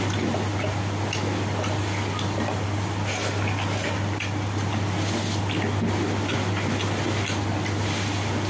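Eating by hand: irregular small clicks and smacks of chewing and of fingers working rice on a plate, over a steady low hum.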